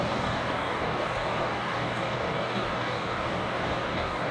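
Parked coach idling: a steady engine hum under a broad, even hiss.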